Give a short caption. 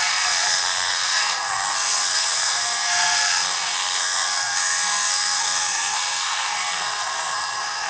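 JoolTool sharpening system running, its spinning abrasive disc grinding a tool edge with a steady whine and hiss. The grinding swells and eases a few times.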